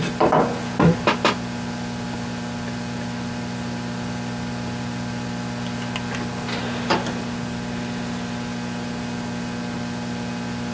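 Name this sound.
soldering work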